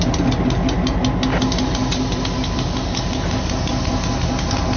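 The engine of an EMD GP15-1 diesel-electric switching locomotive, a 12-cylinder two-stroke 645, running steadily as the unit rolls slowly past at close range. A quick, even beat of about six or seven pulses a second runs through it.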